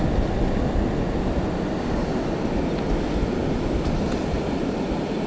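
Steady wash of ocean surf mixed with wind on the microphone.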